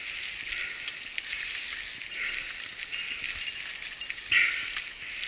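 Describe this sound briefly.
Mountain bike tyres rolling through a thick layer of fallen leaves on a dirt trail, a continuous crunching and crackling, with a few louder knocks and rattles from the bike going over bumps.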